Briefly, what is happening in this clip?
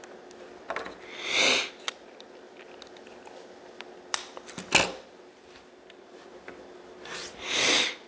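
LEGO plastic pieces clicking and tapping as small wheels are pressed onto a LEGO tractor: a handful of sharp clicks.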